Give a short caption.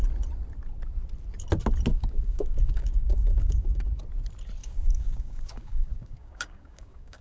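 Hooked speckled trout splashing at the surface beside the boat.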